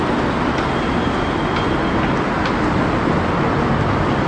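Steady road traffic noise from the busy street below, a continuous rumble and hiss, with a few faint clicks.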